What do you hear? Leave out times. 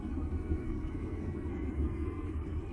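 Space 'sound' presented as that of Uranus's moon Miranda.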